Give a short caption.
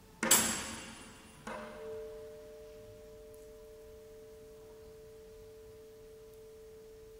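Closing sounds of a contemporary chamber-ensemble piece.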